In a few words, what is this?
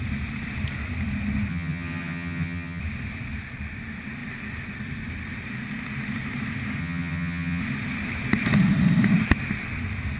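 wind noise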